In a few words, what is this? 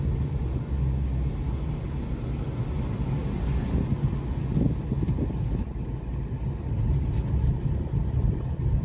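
car horn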